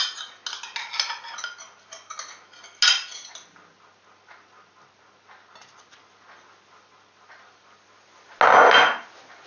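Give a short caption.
A table knife scraping and clinking against china plates as a fried egg is slid off one plate onto another, in a few short clusters of clinks.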